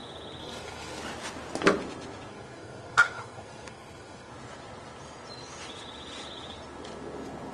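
Two sharp knocks about a second apart, the second with a short metallic ring: a hammer tapping the lid down onto a metal can of wood stain.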